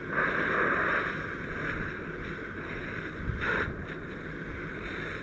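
Fire hose nozzle flowing a steady stream of water, a constant rushing hiss that swells louder briefly about half a second in and again about three and a half seconds in.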